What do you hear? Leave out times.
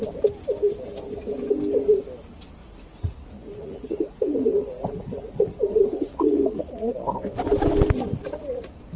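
Domestic pigeons cooing over and over, low rolling coos following one another with hardly a break.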